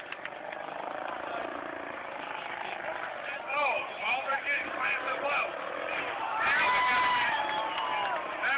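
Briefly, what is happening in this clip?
Demolition derby cars' engines running in the dirt arena under a steady crowd din.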